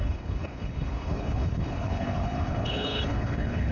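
KTM Duke 250's single-cylinder engine accelerating hard, its pitch dropping at a gear change right at the start and then climbing steadily again, with wind rumbling on the microphone. A short high beep sounds about two and a half seconds in.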